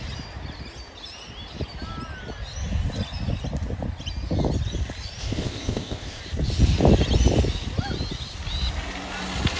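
Wind buffeting the microphone in uneven gusts, the strongest about seven seconds in, with birds chirping faintly in the background.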